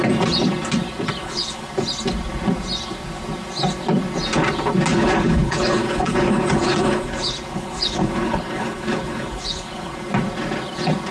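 A small toy basketball bouncing and knocking on a wet wooden deck, with a toddler's footsteps on the boards; scattered sharp knocks throughout, over a steady background with faint high chirping.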